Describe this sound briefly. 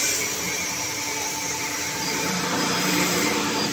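TPE glove injection-moulding machine running.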